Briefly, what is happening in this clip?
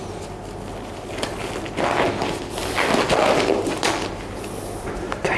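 Disposable examination gloves being pulled on and worked over the fingers.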